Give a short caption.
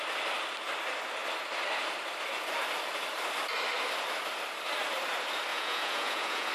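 Truck-mounted knuckle-boom crane working a load: steady mechanical noise from the truck engine and crane hydraulics.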